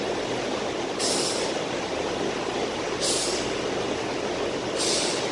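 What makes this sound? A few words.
breathing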